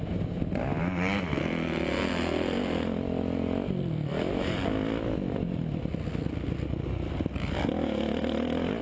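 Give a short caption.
Motocross bike engine revving up and down as it accelerates and shifts, its pitch rising and falling repeatedly, with wind rushing over the helmet-mounted microphone.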